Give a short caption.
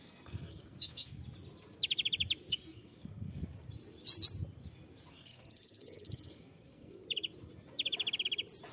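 Male kolibri ninja (van Hasselt's sunbird) singing: sharp high chirps, quick falling whistles and short buzzy trills in clusters.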